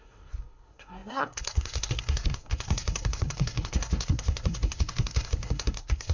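Needle felting tool stabbing rapidly into wool tops on a brush mat, a fast even crunching of about eight stabs a second that starts about one and a half seconds in. This is the wool of a butterfly being felted down flat.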